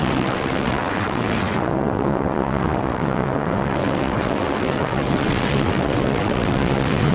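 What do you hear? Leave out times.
Loud, steady rush of freefall wind blasting across the camera's microphone during a tandem skydive.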